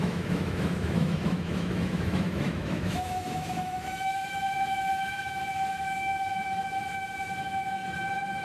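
Ty42 steam locomotive pulling out, with a rumbling hiss of steam and rolling wheels. About three seconds in, a long, steady single-note whistle starts, rising slightly at its onset, and holds to the end.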